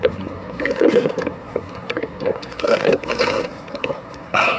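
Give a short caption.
Close-miked sipping of a drink through a straw from a paper cup, slurps and swallows coming in several short bursts.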